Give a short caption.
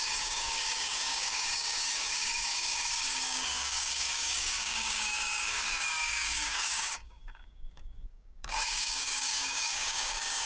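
Milwaukee circular saw cutting through a weathered locust fence post, the blade whining steadily under load.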